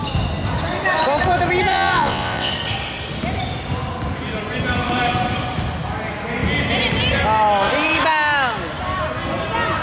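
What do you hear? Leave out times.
Basketball dribbled and bounced on a hardwood gym floor, with voices calling out across the echoing gym.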